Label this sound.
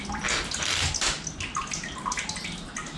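drill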